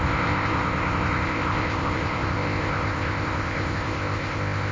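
Walk-behind push mower's small single-cylinder engine, just started, rising to speed and then running steadily. It fires up now that the blade-brake cable has been adjusted so the kill switch disengages.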